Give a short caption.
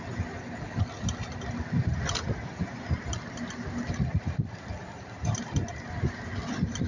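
A road vehicle in motion, heard from inside: engine and road noise with an uneven low rumble.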